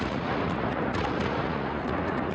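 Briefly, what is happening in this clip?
Large fireworks display: aerial shells bursting in rapid succession, many sharp bangs, some close together, over a continuous crackling rumble.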